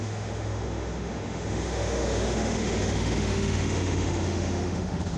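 A road vehicle driving past on the street, engine and tyre noise building to a peak about three and a half seconds in and then fading.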